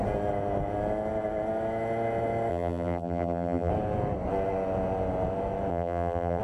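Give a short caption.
Rotax Max 125 EVO single-cylinder two-stroke kart engine at racing speed, heard from onboard. Its revs repeatedly climb in long rising whines and drop sharply, over and over, as the kart accelerates out of corners and brakes into the next.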